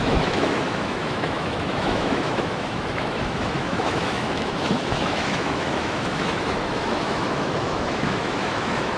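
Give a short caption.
Rushing whitewater of big river rapids, heard close from a paddleboard, a steady dense roar of churning water. Wind buffets the microphone with uneven low rumbles.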